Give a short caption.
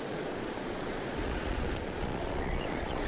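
Surf breaking and washing steadily onto a sandy beach, with wind buffeting the microphone.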